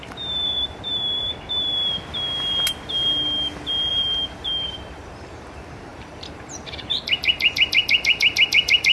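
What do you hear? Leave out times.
Common nightingale singing: varied phrases with short pauses between them, including a run of clear whistled notes and quick repeated chirps.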